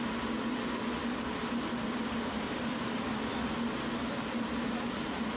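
Powder coating spray booth in operation: a steady rush of air from the booth's extraction and the compressed-air powder spray guns, over a constant hum.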